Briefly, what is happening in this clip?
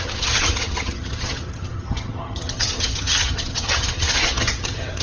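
Foil trading-card pack wrappers crinkling and tearing as packs are opened by hand: a run of irregular crackly rustles with several louder crackles.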